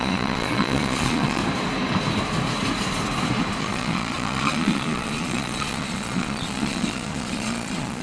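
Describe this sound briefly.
Train running on rails.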